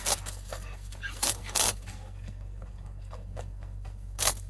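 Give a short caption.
Rabbit gnawing on a crunchy treat stick held out to it.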